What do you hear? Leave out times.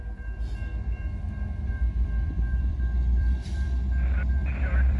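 Freight train's diesel locomotives sounding the horn in two blasts.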